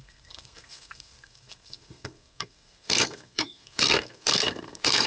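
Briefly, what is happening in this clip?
Water splashing and pouring as produce is washed by hand in a pond. Later, a cleaver chops meat on a thick wooden chopping block: about six quick, loud strikes.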